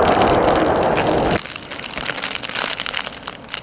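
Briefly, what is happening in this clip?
Strong blizzard wind gusting and buffeting the microphone, with a low rumble and crackle.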